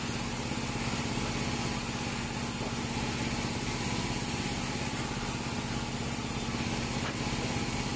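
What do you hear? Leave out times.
Small sawmill's engine-driven saw running steadily while cutting pine logs, a continuous mechanical din with a steady hum.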